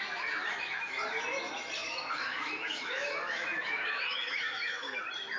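White-rumped shamas singing: a dense, continuous tangle of overlapping whistles, trills and chattering notes from several caged birds at once.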